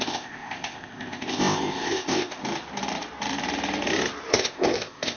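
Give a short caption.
Honda CR80 two-stroke motocross bike engine revving hard, the throttle opened and shut again and again so the pitch and loudness keep rising and falling, as the bike is ridden in wheelies.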